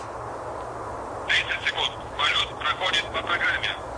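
A thin, tinny voice over a radio link, starting about one and a half seconds in, over a steady low hum and background noise.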